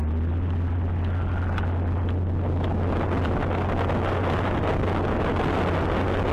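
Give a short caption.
Wind and road noise inside a moving pickup truck's cab with the sunroof open, the air rushing over the roof rack.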